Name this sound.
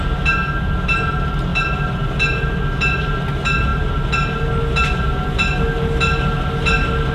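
locomotive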